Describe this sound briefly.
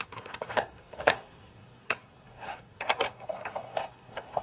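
Sizzix Big Shot embossing machine being hand-cranked, rolling its plates and an embossing folder with cardstock through the rollers.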